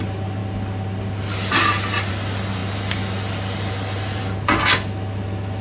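Carving knife and fork working on a stainless steel platter: a scraping rasp about a second in and a sharp double clank about four seconds in, over a steady low hum.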